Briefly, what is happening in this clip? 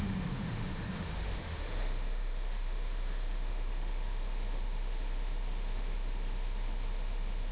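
1997 Ford LN8000 truck's diesel engine idling with a steady low rumble.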